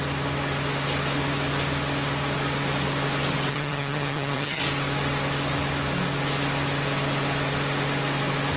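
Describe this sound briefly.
Steady mechanical hum of shop ventilation equipment.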